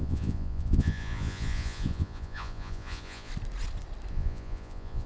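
Wind rumbling on the microphone, with faint short bursts of electric motor whine and tyre hiss from an HPI Savage XS Flux brushless RC mini monster truck as it is set back on its wheels and driven off across grass.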